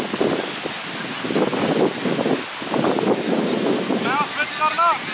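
Wind buffeting the camera microphone in gusts, with a player's voice calling out across the field near the end.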